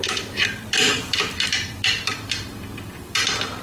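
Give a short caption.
Hand ratchet wrench clicking in short bursts of a few strokes, with pauses between, as the clutch pressure plate bolts are tightened onto the flywheel a little at a time, working around the plate.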